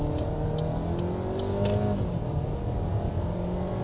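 VW Tiguan's 1.5 eTSI four-cylinder turbo petrol engine at full throttle in a launch-control start from standstill, heard inside the cabin: the engine note climbs, drops with an upshift about two seconds in, then climbs again. The engine is really straining to pull the roughly 1.8-tonne SUV.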